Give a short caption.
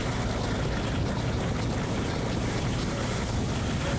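Class 42 'Warship' diesel-hydraulic locomotive hauling its train on its one remaining Maybach V12 engine: a steady low engine drone under a constant rush of wind and wheel noise, heard from a window just behind the locomotive.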